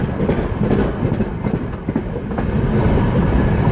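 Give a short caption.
Red LHB passenger coaches rolling past at speed, with a steady rumble and clickety-clack of wheels over rail joints.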